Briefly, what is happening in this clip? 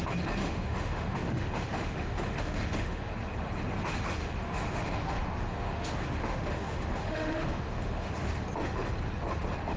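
Inside a KiHa 40 series diesel railcar running on jointed track: a steady low rumble from the engine and running gear, with wheels clicking over rail joints.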